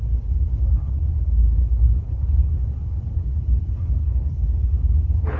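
Low, steady rumble of handling noise on a handheld camera's microphone, with a short rustle near the end as a hand touches the knitted shawl.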